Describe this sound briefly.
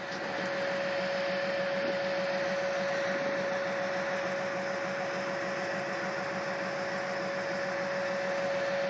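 Iced-over locomotive's engine running.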